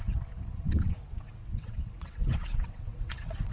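Shallow muddy water splashing and sloshing as hands and legs move through it, groping for fish in the mud. Irregular splashes, the loudest near the end, over a steady low rumble.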